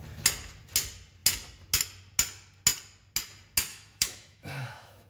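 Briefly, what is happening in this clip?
Hammer striking a wrench on a 24 mm socket to shock loose the harmonic balancer bolt on a 7.3L Powerstroke diesel.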